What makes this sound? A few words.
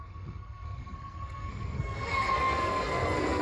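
jet airliner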